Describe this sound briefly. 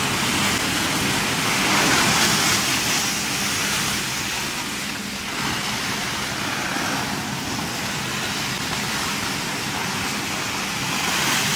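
Stretch-wrap film being pulled off hand rolls and wound around machine parts: a steady rasping hiss that swells now and then as the film is drawn off faster.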